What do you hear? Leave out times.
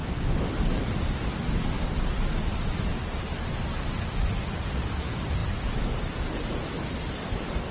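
Steady heavy rain with thunder.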